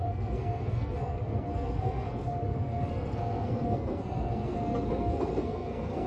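Japanese railway level-crossing alarm ringing its repeated single-pitch ding while an electric commuter train rumbles through the crossing.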